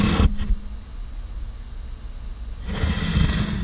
Sound effects > Human sounds and actions
Wood Scrape Floor
Dragging wooden picture frame on the floor, used to mimic sound of wooden cross. Recorded on AT2020 Condenser
drag, floor, scrape, wood